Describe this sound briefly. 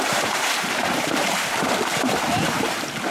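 A pack horse and a person wading across a shallow, stony river.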